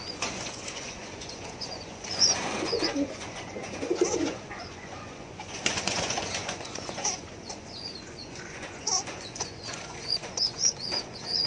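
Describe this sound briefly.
Domestic pigeon squabs begging while an adult pigeon feeds them beak to beak: thin, high squeaking through much of the time, with a few short bouts of wing fluttering.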